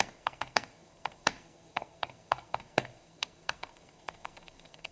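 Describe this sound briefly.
Typing on a laptop keyboard.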